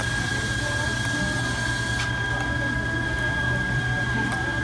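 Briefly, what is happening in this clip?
Steady electrical hum with a constant high-pitched whine over it, with faint voices in the background.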